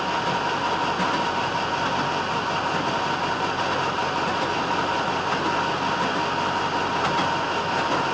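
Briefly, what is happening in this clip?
Railroad motorcar (speeder) running along the track: steady engine and wheel-on-rail noise with a steady high whine.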